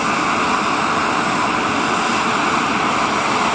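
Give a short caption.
Bombardier business jets' turbofan engines running at low power while taxiing: a steady jet whine over a low hum. The sound shifts abruptly a few times as one jet gives way to another.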